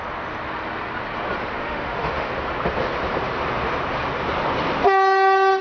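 Diesel locomotive hauling a freight train of flat wagons draws closer, its engine and wheels growing steadily louder. About four and a half seconds in it gives one short, single-note horn blast, the loudest sound.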